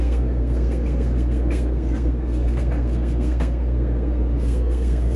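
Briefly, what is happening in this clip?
Light, irregular scratching and soft taps on the floor of a puppy pen, over a steady low hum.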